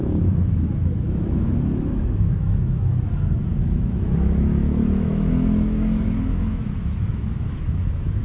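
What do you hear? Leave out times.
Street ambience of motorcycles, tricycles and cars with steady engine rumble, and people's voices in the background.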